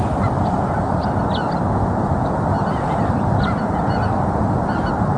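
Steady wind rumble on the microphone, with faint short bird calls scattered through it.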